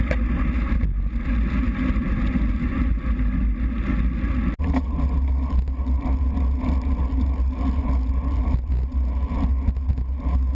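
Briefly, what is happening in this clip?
Loud, steady wind buffeting and road rumble picked up by a bike-mounted GoPro sealed in its waterproof housing while riding fast on a wet road.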